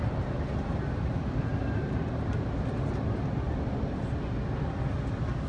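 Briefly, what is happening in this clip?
Steady low rumble inside a crowded subway car.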